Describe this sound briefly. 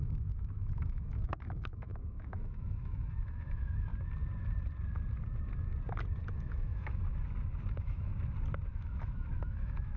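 Wind buffeting the microphone of a camera flying high above the water: a heavy, steady low rumble with scattered crackles, and a thin wavering whine that comes and goes.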